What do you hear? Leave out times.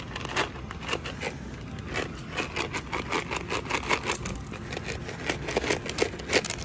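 Dry cat treats rattling in a handheld plastic container: a dense run of quick, irregular clicks.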